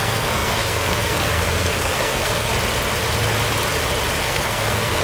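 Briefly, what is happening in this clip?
Small garden-pond waterfall splashing steadily over rocks into the pond.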